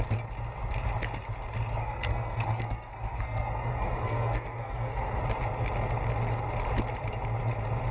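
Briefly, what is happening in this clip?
Wind noise and road vibration picked up by a handlebar-mounted action camera on a moving bicycle: a loud, steady low rumble, with occasional sharp clicks and knocks from bumps in the path.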